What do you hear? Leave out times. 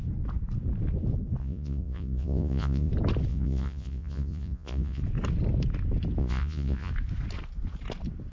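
Footsteps on a rocky path: irregular sharp clicks and scuffs of boots and trekking poles on stones, over a steady wind rumble on the microphone.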